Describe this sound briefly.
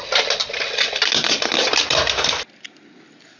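Rapid, irregular clicking and cracking of small hollow plastic pumpkin toys on pavement beside a car tyre.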